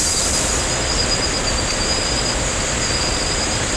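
Insects chirring steadily in the background. A louder high-pitched layer of the chorus fades out within the first second, leaving a thin, steady high whine.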